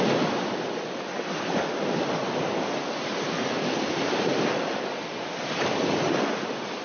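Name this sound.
sea waves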